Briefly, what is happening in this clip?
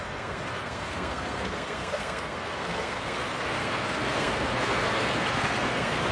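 Passing cargo ship.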